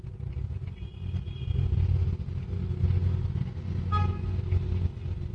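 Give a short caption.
Low steady rumble of background noise.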